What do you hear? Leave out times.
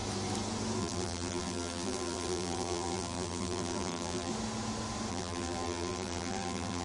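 Electric air blower running steadily, keeping an inflatable tent inflated: a constant motor hum under a rushing of air.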